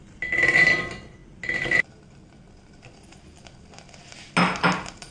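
Soaked chickpeas poured from a metal bowl into an empty metal pressure cooker, pattering and rattling on the pot's bottom in two short pours with a ringing clink of metal on metal. A brief clatter of the dishes follows near the end.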